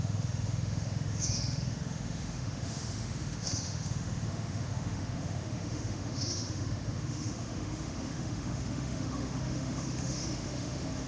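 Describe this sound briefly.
Outdoor ambience.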